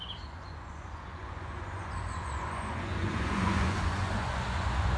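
Traffic on a busy road: a steady rumble that grows louder over the few seconds as vehicles pass. A few short bird chirps come near the start.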